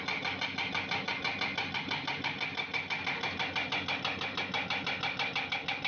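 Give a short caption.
Hydraulic breaker on a Doosan crawler excavator hammering hard rock in a fast, steady run of blows over the running diesel engine.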